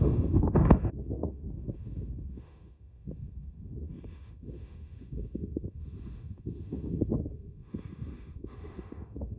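Gusty wind buffeting the microphone: a low rumble that rises and falls with the gusts.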